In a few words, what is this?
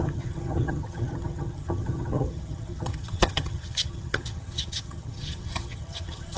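tennis racket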